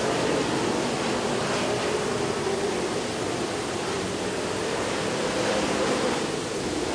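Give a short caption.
Dirt-track stock cars' engines running as a pack around the oval: a steady drone whose pitch slowly rises and falls as the cars lap the track.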